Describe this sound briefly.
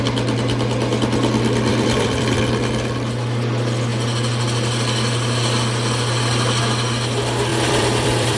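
Power drill turning a 7/8-inch Forstner bit and boring all the way through a wooden mallet-head blank.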